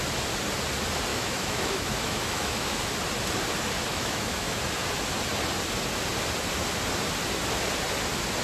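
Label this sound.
waterfall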